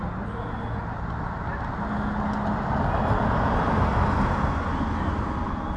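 A car passing along the street, its tyre and engine noise swelling to a peak about three and a half seconds in and then fading, with people talking in the background.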